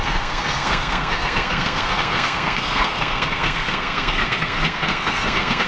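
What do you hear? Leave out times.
A steam-hauled train of vintage coaches passing.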